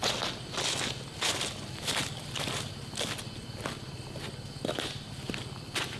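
Footsteps crunching on dry leaf litter over a dirt path, a person walking away at an even pace. The steps come about two a second and grow sparser and fainter.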